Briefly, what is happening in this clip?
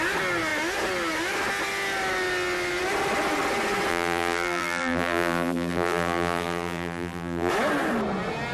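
Several motorcycle engines revving over and over, with quick throttle blips whose pitch climbs and drops again and overlaps from one bike to the next.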